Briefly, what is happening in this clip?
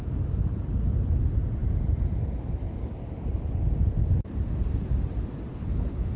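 Wind buffeting the camera's microphone: a loud, gusting low rumble.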